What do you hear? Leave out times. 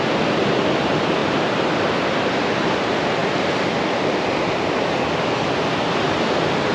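Breaking surf: a steady, even wash of waves on the shore with no distinct events.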